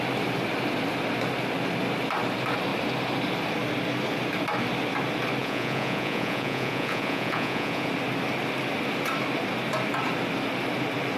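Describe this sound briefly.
Salmon fillets searing in oil and marinade in a frying pan.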